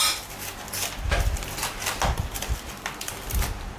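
Scattered kitchen handling noises: rustling, light knocks and a few dull thumps.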